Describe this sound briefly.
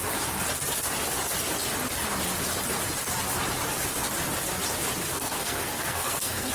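Steady rain: an even hiss with many small, sharp drop ticks.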